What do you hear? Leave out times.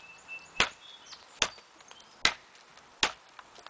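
Collins camp hatchet chopping into a very hard, gnarly hedge-wood branch on a stump.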